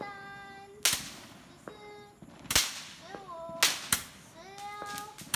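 Fireworks going off: sharp bangs come in quick succession, about one or two a second, and several follow a short whistle that ends in a bang.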